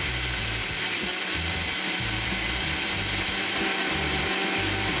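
Electric mixer-grinder (mixie) running steadily at speed, dry-grinding roasted toor dal, roasted gram, chillies and garlic into a fine powder in its steel jar.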